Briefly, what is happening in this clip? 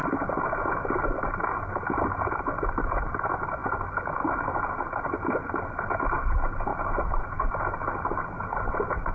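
A dog lapping and mouthing at a splash-pad water jet: many small irregular wet clicks and splashes.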